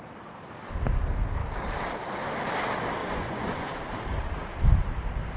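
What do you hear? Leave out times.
Wind gusting against the microphone over the steady wash of choppy lake waves.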